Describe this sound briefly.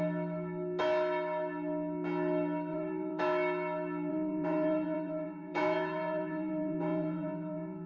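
The noon bell, a single swinging church bell, rung alone in the belfry.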